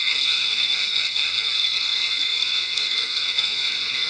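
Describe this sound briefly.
Electroacoustic stage score.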